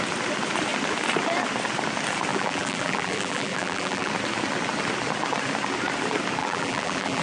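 Steady rain falling, with many small drop ticks scattered through the hiss.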